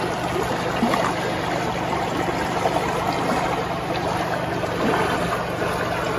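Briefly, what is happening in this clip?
Shallow stream running over rocks, a steady gentle wash of water with a few faint ticks.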